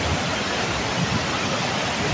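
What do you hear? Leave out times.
Swollen mountain river rushing over rocks in whitewater rapids: a steady, unbroken water noise.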